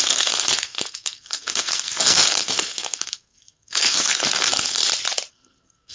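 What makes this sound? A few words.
plastic bag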